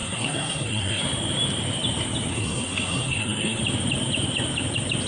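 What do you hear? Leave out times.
Outdoor ambience: insects droning steadily at a high pitch.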